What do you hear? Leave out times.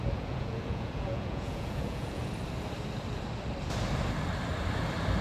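ScotRail Class 156 Super Sprinter diesel multiple unit running past.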